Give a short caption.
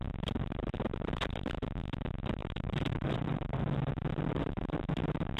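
Rally car engine heard from inside the cabin, driven hard on a loose gravel stage, its pitch rising and dropping again and again as it revs up and shifts gear. Frequent short knocks and rattles from the body and stones run under it.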